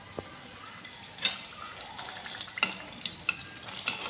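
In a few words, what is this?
frying oil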